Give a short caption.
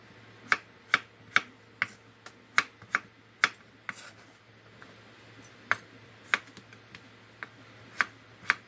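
Kitchen utensils clicking and tapping in sharp, irregular strokes, sometimes in quick pairs.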